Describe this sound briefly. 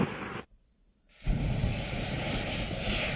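An aerosol can sprayed through a lighter's flame, its spray catching fire: a click, a short burst.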